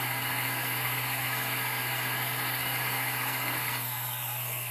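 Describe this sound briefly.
1/14-scale Earth Digger 360L RC hydraulic excavator running: its hydraulic pump and proportional sound module's engine sound, with a steady low hum underneath.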